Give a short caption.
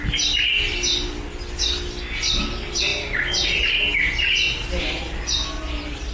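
Birds chirping faintly.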